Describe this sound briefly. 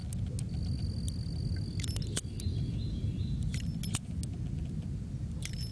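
Single-action revolver being reloaded by hand.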